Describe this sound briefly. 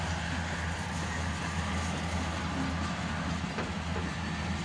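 A lash-up of Union Pacific diesel locomotives passing close by with a loud, steady engine drone.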